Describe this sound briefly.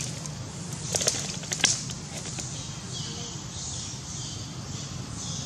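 Outdoor ambience with a steady low rumble, broken by a few sharp twig snaps and crackles.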